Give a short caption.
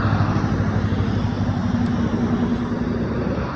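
Road traffic: cars passing, over a steady low hum.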